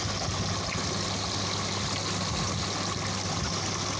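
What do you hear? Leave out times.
Several garden water features running together: water trickling and splashing steadily from cascading bowls and spouts into their basins.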